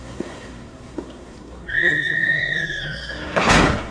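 A six-panel door between the garage and the house squeaking on its hinges for about a second and a half as it swings, then shutting with a loud thump near the end.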